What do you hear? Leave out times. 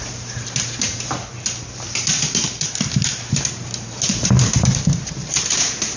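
Scottish terrier's claws clicking and scrabbling fast on a hardwood floor as it plays with its toys, with a few heavier knocks now and then. A steady low hum runs underneath.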